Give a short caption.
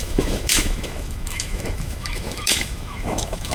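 Dry twigs and branches snapped by hand into kindling.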